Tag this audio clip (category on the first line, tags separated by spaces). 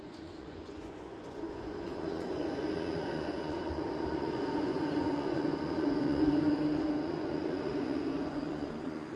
Sound effects > Vehicles
field-recording Tampere tram